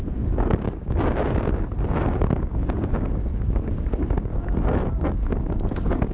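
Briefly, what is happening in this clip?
Wind buffeting the microphone of a helmet-mounted action camera on a mountain bike descending a dirt trail at speed. It makes a loud, continuous roar, with the bike's tyres and frame rumbling and rattling over the ground in irregular knocks.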